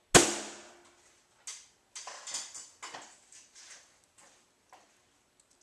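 A single sharp crack about half a second in from a Daisy Powerline 880S multi-pump air rifle, pumped ten times, firing a .177 pointed pellet into a water jug a few metres away, with a short ringing tail. Several fainter, uneven taps and rustles follow over the next few seconds.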